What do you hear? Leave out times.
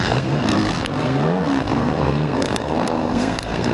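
Racing quad's engine revving hard, its pitch rising and falling again and again as the rider accelerates and backs off through the track, over a steady rush of wind and spray on the helmet microphone.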